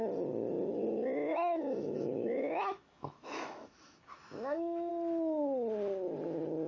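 A cat yowling while eating dry kibble from his bowl: two long drawn-out calls, the first wavering up and down in pitch for about three seconds, the second starting past the middle and sliding down in pitch, with a short break between them.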